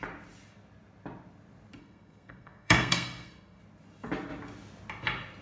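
Hammer tapping a small nail to knock wooden plugs out of the holes in a pine rail: a series of sharp wooden knocks at irregular spacing, the loudest about three seconds in and near the end.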